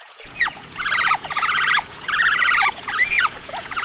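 Otter calling: rapid runs of high, squeaky chirps in about five bursts, starting about half a second in.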